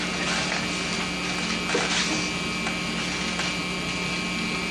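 Steady electrical hum and hiss of an old camcorder tape recording in a quiet classroom, with a few faint small knocks.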